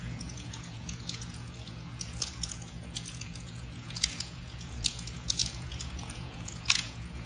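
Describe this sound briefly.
Wood campfire crackling.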